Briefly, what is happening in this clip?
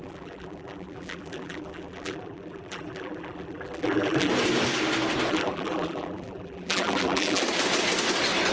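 Corrugated metal roll-up shutter door being raised, its slats clattering and rattling loudly in two runs.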